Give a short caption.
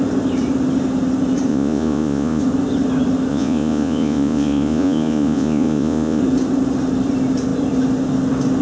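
Ambient room tone: a steady low hum under a soft hiss, with faint bird chirps now and then.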